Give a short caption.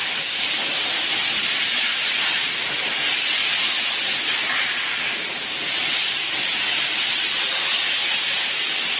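Steel rolling mill machinery running with a loud, steady din and a constant hiss.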